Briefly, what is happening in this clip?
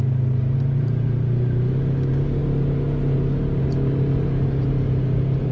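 Side-by-side UTV engine running steadily on the trail.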